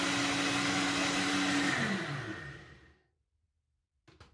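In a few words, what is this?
blender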